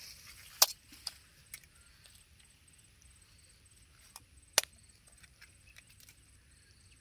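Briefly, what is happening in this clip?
Knife blades tapping raw eggs open: a handful of sharp cracks at irregular intervals over quiet outdoor background.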